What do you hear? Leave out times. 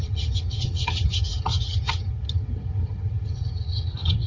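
Fingers rubbing and crumbling chunks of dried baking soda, making a gritty crunch and crackle of fine grains.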